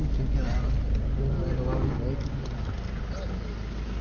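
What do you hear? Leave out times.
Inside a pickup truck's cabin as it drives slowly over a rough dirt road: a steady low rumble, broken by a few sharp knocks.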